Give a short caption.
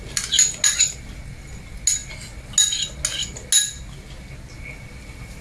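A metal spoon clinking against a small ceramic bowl as chopped pepper is scraped out into the batter.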